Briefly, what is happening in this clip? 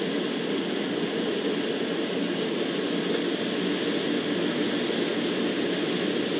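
Cockpit noise of a Van's RV-12 in flight: its Rotax 912 flat-four engine and propeller running steadily, mixed with airflow noise, as a constant drone with a thin steady high whine over it.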